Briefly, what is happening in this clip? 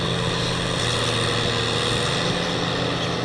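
Kubota M6040SU tractor's diesel engine running steadily under load as its rear rotary tiller churns wet paddy-field soil.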